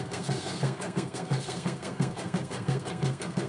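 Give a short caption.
CNY portable computerized embroidery machine stitching a design: a steady, fast, regular needle rhythm while the embroidery unit moves the hoop. A few brief hissing noises come and go over it.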